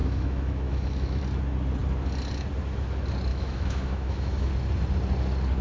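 Passenger boat's engine running with a steady low drone under a constant rush of wind and water noise.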